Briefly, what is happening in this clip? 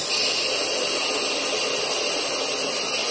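Instant Pot Duo Crisp pressure cooker releasing steam.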